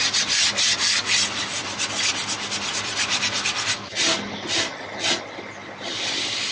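Sanding sponge rubbed by hand back and forth over a veneered cabinet door, in quick strokes about four a second, then slower, longer strokes along the edge in the second half. This is the hand sanding of the last varnish off the door, done by hand so as not to burn through the veneer.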